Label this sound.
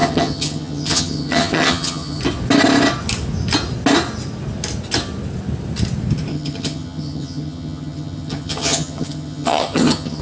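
metal clanking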